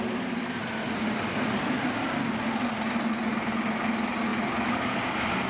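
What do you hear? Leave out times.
Diesel buses and a coach running in the street, their engines idling and pulling away, with the engine note rising and falling.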